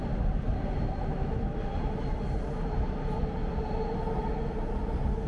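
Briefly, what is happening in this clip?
TTC Line 2 T1 subway car running between stations, heard from inside the car: a steady loud rumble of wheels and running gear with a steady whine over it.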